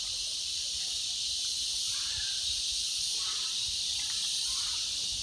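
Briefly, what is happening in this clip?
Steady high hiss of room and outdoor ambience with faint short chirps.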